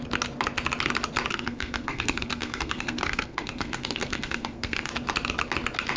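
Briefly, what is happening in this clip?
Continuous fast typing on a CannonKeys Rekt1800 mechanical keyboard with Lilac tactile switches lubed with 205g0 and filmed, on an FR4 plate, with GMK keycaps: a dense, unbroken stream of keystroke clacks.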